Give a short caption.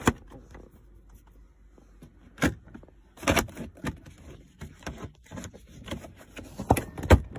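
Irregular plastic clicks, knocks and rustles of a BMW E90 centre armrest and its plastic storage tray insert being handled and fitted.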